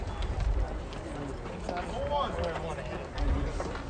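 Ballfield ambience: a low, uneven rumble of wind on the microphone, with a faint voice calling out on the field about two seconds in.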